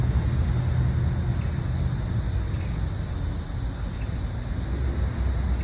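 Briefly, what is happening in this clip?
Outdoor background ambience: a steady low hum under an even hiss, with a faint high steady tone, and no distinct events.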